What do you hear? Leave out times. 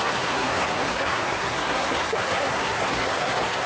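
Steady rush of water, small waves washing and lapping, swelling and easing now and then.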